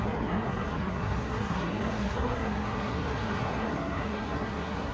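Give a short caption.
Boeing 747 freighter's four jet engines at climb power as it passes low overhead after takeoff: loud, steady jet noise with a thin whine that slowly falls in pitch as the aircraft goes by.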